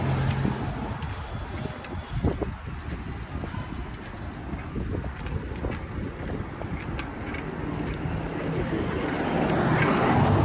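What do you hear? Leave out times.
Road traffic passing beside a bicycle on a city street.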